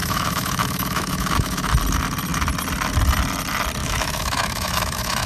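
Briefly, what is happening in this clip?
Wilesco miniature steam tractor engine running fast under steam.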